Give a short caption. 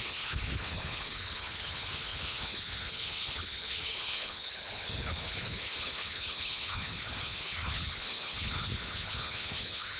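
Electric angle grinder grinding the steel blade of a forged cleaver, metal on metal.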